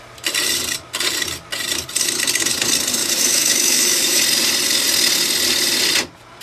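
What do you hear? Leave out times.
A bowl gouge cutting into a spinning locust blank on a wood lathe: a continuous rough shearing hiss of wood being roughed out, broken by several short pauses where the tool comes off the wood.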